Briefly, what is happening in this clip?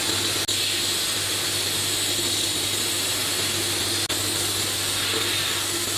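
Sandblasting cabinet gun blasting abrasive onto a pressed-steel toy truck part, stripping its old yellow paint to bare metal: a steady hiss over a low hum, broken by about five very brief dips.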